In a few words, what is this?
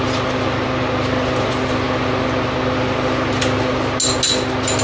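ratchet wrench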